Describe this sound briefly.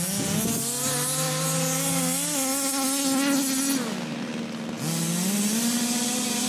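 Small two-stroke petrol engine of a large-scale RC baja buggy being driven hard.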